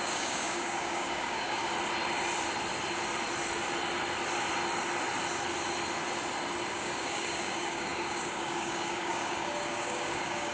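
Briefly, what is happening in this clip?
Boeing 747-400 freighter's four General Electric CF6 turbofans running at taxi thrust.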